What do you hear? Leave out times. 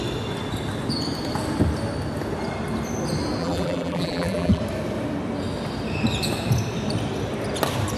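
Badminton rally on a wooden indoor court: sharp racket strikes on the shuttlecock and many short, high squeaks of court shoes, echoing in a large hall over a steady low hum.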